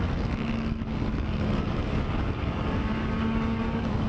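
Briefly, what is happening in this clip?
Yamaha MT-09 inline-three engine pulling at a steady speed on the highway, its note held almost level, under a heavy rush of wind and road noise.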